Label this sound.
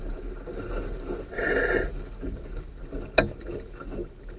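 boat hull water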